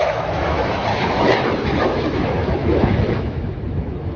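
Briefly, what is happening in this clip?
Jet aircraft flying past.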